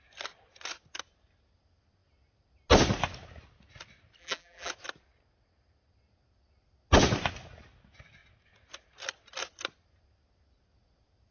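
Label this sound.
rifle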